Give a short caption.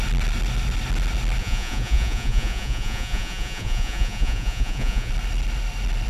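Motorcycle riding at steady road speed: engine running under a heavy, continuous low rumble of wind on the microphone.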